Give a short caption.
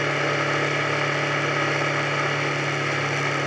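Motorcycle engine running steadily at cruising speed, heard from on board the bike.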